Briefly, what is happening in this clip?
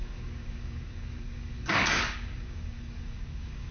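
Sharp mechanical clacks from a magnetic contactor (power relay) on a control-circuit training board as it pulls in and drops out.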